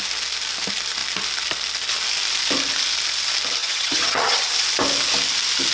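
Tofu scramble with vegetables sizzling in a frying pan as fresh spinach is tipped in and stirred through with a wooden spatula. A steady sizzle, with about six sharp knocks from the stirring.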